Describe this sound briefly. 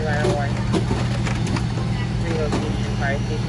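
A steady, low engine drone, an engine running at idle, with crew voices talking in the background and a few light knocks.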